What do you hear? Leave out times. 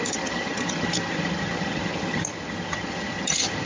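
Hands handling a plastic crankbait lure and fishing line, making small scattered clicks.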